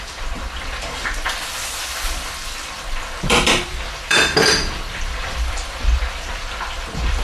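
Chicken katsu sizzling in the hot oil of an electric deep fryer. Metal tongs clink against a plate near the start, and louder metal clanks at the fryer come about three and a half and four and a half seconds in.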